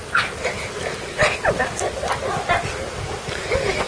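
Tajik shepherd dog puppies yelping and whining in short, scattered calls as they play in the snow, with a sharp yelp about a third of a second in.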